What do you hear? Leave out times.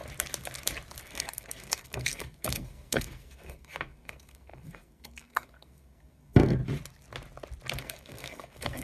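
Wooden spoon stirring thickening clear slime, made from clear glue and contact solution, in a bowl: irregular sticky clicks and scrapes, with a few louder knocks.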